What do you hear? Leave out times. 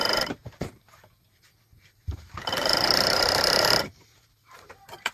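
Juki industrial twin-needle cover stitch machine sewing a hem in three short runs.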